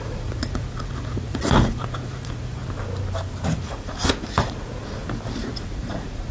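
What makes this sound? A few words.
hand file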